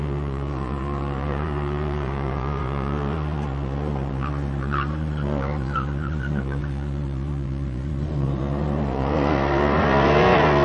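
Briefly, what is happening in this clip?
Mercedes-Benz C63 AMG's 6.2-litre V8 running.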